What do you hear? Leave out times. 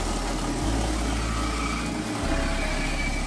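Coconut grating machine running, its motor driving the grater drum with a steady drone that shifts a little in strength as coconut halves are pressed against the grater.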